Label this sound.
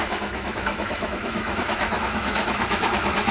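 steam train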